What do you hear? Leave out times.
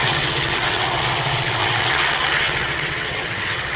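Freight train approach.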